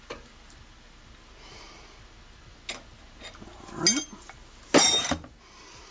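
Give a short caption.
Metal clicks and clanks as the drill chuck is tightened with a wrench.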